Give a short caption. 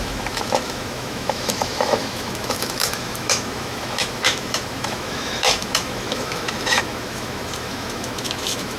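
Irregular light clicks and clinks of small hard pieces, pebbles and broken epoxy potting from a gutted CDI box, being handled and poked at on a board, with a couple of quick rattling clusters.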